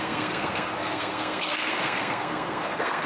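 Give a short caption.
Demolition excavators, one a Volvo, running with a steady engine drone and hum, over scattered sharp knocks and clatter of concrete block and debris.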